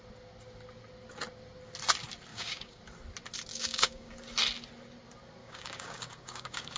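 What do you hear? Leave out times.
Rustling and crinkling handling sounds, with scattered light knocks and clicks and two longer stretches of rustling.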